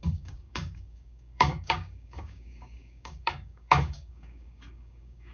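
A cat batting at the blades of a spinning ceiling fan: a string of irregular knocks and taps, the loudest around one and a half and three and a half seconds in.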